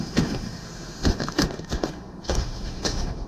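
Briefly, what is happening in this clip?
Fillet knife cutting along a sheepshead's rib cage: an irregular series of sharp clicks and cracks as the blade works past the hard rib bones.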